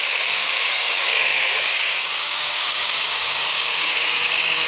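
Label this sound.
angle grinder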